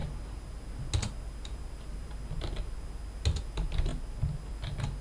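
Computer keyboard being typed on: scattered, irregular keystrokes, a few quicker ones together in the second half.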